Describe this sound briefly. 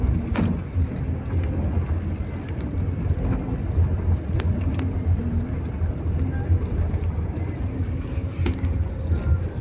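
A moving road vehicle heard from inside the cabin: a steady low engine and road rumble, with a few sharp clicks or rattles from the bodywork.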